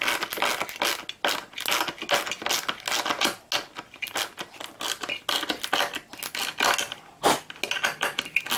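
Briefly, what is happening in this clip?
A hex bolt in a wooden block jig being handled and turned by hand, giving a long run of irregular scrapes and clicks of metal against wood.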